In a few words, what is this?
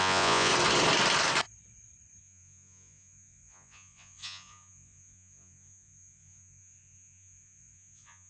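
impact wrench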